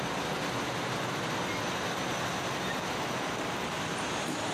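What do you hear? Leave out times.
Steady noise of idling emergency-vehicle engines, slowly fading.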